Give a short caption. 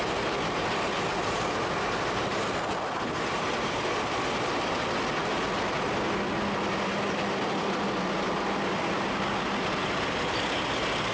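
Steady, loud drone of idling semi trucks' diesel engines, with faint steady engine tones running through it.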